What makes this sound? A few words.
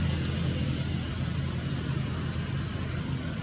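traffic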